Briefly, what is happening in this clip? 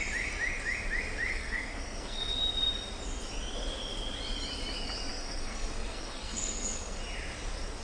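Rainforest birds calling over a steady hiss of insects.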